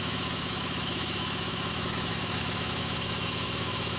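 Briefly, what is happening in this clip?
Large band sawmill running steadily as a log on its carriage is fed through the blade: a loud, constant mechanical hum with no breaks or changes.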